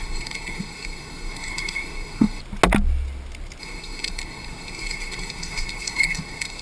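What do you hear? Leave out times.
Climbing rack gear (aluminium carabiners and spring-loaded cams) clinking and jangling softly while a cam is handled and placed in a rock crack.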